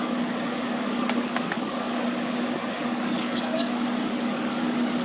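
Steady outdoor background hum: a constant low tone over an even hiss, with two faint clicks about a second in and a few faint high chirps around three and a half seconds in.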